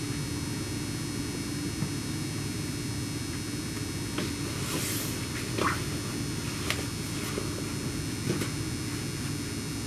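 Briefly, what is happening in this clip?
Steady hum of a Nagano Electric Railway 1000-series 'Yukemuri' electric train standing at a station with its onboard equipment running, heard from inside the car.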